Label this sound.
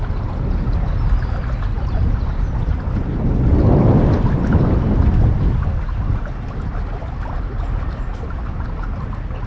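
wind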